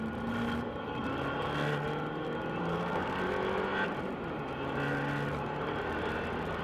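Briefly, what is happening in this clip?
Fiat 500 Abarth's turbocharged 1.4-litre four-cylinder engine heard from inside the cabin under hard track driving, its pitch climbing through each gear and dropping at the shifts and lifts, several times over.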